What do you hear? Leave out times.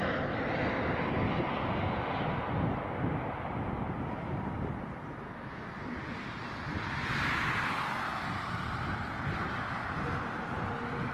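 Jet engines of a Spirit Airlines Airbus A320-family airliner running as it passes on its landing approach, a steady roar with a whine that slides down in pitch as it goes by.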